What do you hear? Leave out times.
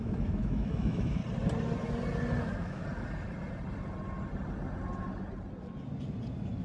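Diesel city buses running and idling close by.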